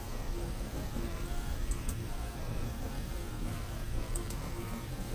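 A few faint computer mouse clicks, a pair about one and a half seconds in and another pair about two and a half seconds later, over a steady low background hum.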